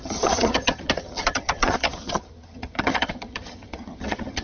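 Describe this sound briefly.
Plastic lower dash trim panel being worked loose and pulled down by hand: a busy run of clicks, knocks and rattles of plastic, with rustling from handling.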